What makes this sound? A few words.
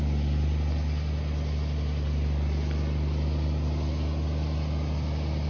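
truck engine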